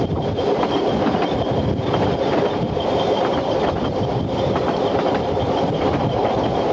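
Ffestiniog Railway narrow-gauge train running at speed: a steady rumble of carriage wheels on the rails, with occasional faint clicks.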